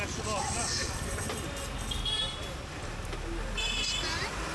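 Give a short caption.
Roadside traffic noise.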